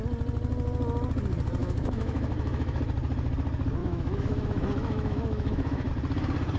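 Motorcycle engine running at low speed with a steady, fast-pulsing low throb. A higher tone above it wavers up and down near the start and again from about three and a half to five and a half seconds in.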